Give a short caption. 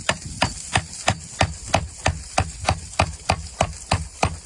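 Small hatchet chopping into a flat wooden stick.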